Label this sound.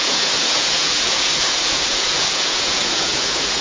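waterfall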